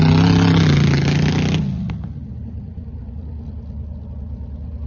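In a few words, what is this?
dragster engine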